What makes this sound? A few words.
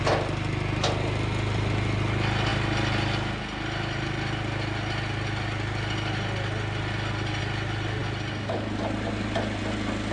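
sawmill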